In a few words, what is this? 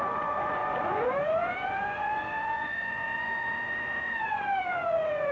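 siren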